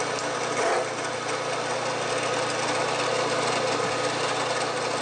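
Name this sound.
drilling machine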